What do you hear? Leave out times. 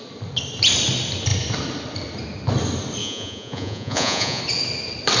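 Badminton rally on a wooden court.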